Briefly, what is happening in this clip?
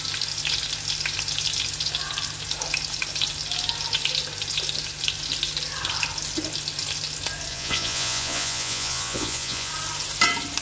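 Sliced shallots frying in hot sesame oil in a metal pan, a steady dense crackling sizzle.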